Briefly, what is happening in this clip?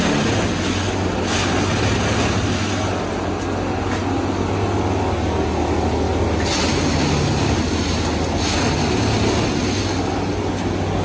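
Plasser 09-3X dynamic track tamping machine at work: a loud, steady machinery din under a low hum.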